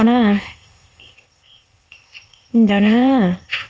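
Insects calling in a steady, thin, high-pitched drone, with a few faint short chirps in the quiet stretch; a person speaks briefly at the start and again near the end.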